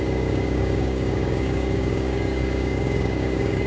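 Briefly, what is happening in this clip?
An engine running steadily at idle, a constant hum that does not change speed.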